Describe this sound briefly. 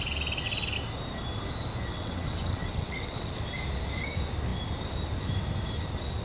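Rainforest ambience: a waterfall's steady rush under a constant insect drone.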